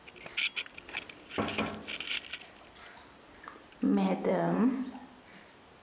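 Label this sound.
bathtub tap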